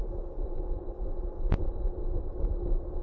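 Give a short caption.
Wind rumbling steadily on an outdoor nest-box camera microphone.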